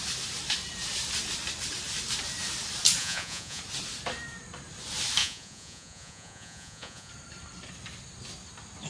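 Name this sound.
footsteps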